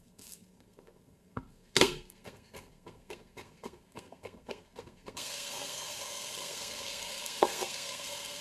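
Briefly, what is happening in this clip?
Knife chopping onion on a wooden chopping board in quick, irregular strikes.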